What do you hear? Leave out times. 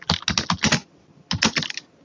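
Typing on a computer keyboard: irregular bursts of keystrokes separated by short pauses.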